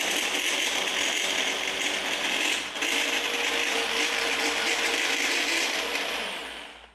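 Electric blender running at speed, blending a green herb sauce. It runs steadily, dips for a moment about two and a half seconds in, winds down near the end, then gives one more short pulse.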